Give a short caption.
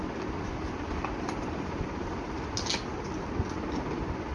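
Hands handling a smartphone's cardboard retail box and its packed charger.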